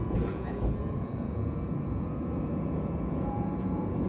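Interior running sound of an Alstom Citadis X05 light rail tram under way: a steady low rumble of wheels on rail with a faint steady whine, and a couple of short knocks in the first second.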